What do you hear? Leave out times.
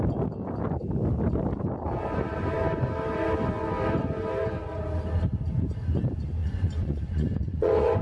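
Air horn of CSX EMD GP40-3 diesel locomotive 6520 sounding for a grade crossing as it approaches: long, short, long, short, long blasts.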